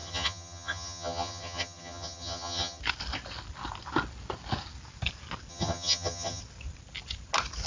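Black-and-white cat eating red sausage cat treats: faint, irregular clicks of chewing as it gulps the pieces down barely chewed. One sharper, louder click about three quarters of the way through.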